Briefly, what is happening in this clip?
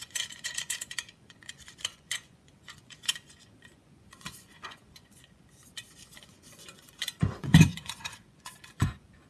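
Stainless steel exhaust tips with carbon-fibre sleeves and bolted swivel clamps being handled: irregular metallic clinks, rattles and scrapes.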